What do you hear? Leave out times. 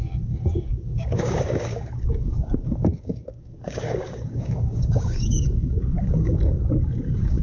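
Water splashing and sloshing beside a boat as a hooked bass is played to the side and landed.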